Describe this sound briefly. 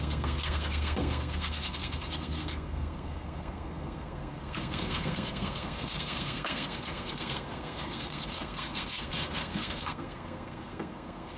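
Paintbrush scrubbing and scratching on canvas in two spells.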